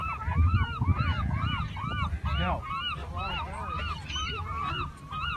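A flock of birds calling: many short calls, each rising then falling in pitch, several a second and overlapping one another.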